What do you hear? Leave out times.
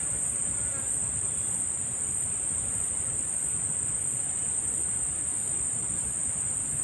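Steady high-pitched insect chorus, unbroken and even in level.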